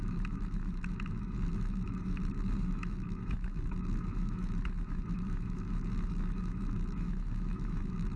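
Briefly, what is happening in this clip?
Steady wind buffeting and road rumble on a handlebar-mounted camera's microphone as a road bike rides along asphalt.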